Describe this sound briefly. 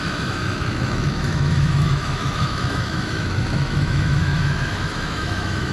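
A motor running steadily: a low pulsing hum with a wavering high whine over it.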